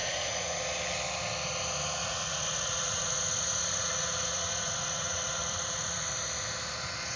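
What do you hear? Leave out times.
Scale MD 500D radio-controlled helicopter in flight, its motor and rotors making a steady high whine.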